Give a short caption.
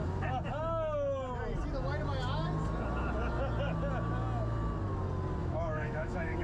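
Sherp amphibious ATV's diesel engine running steadily with a low drone.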